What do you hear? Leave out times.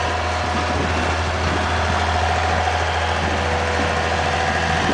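Farm tractor engine running as it pushes snow with its front loader bucket, with scattered knocks.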